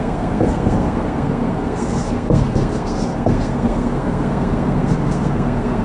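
Felt-tip marker drawing on a whiteboard: a few short, faint scratchy strokes, with three light knocks in the first half.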